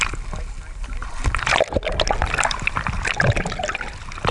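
Choppy water sloshing and slapping against the side of a Hydra-Sports boat's hull, with irregular splashes close to the microphone over a steady low rumble.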